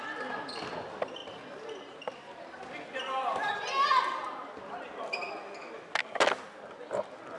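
Indoor floorball game: players' calls and the clicks of sticks and ball on the court, with two loud sharp knocks close together about six seconds in.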